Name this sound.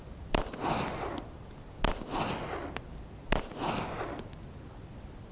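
pistol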